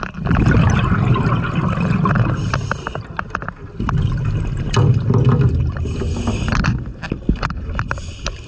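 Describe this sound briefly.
Scuba diver breathing through a regulator underwater: a hiss of each inhalation.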